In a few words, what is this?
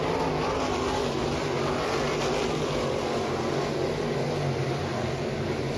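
race car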